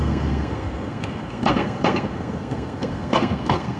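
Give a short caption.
City street traffic noise.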